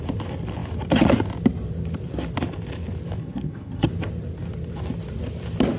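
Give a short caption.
Scissors snipping and cutting packing tape on a cardboard toy box.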